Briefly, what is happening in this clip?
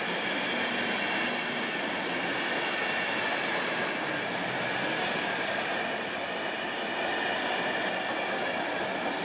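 Passenger train of coaches passing at speed close by.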